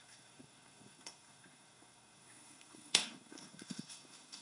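A cat eating from a bowl: soft, scattered small clicks and chewing noises, with one sharp knock about three seconds in.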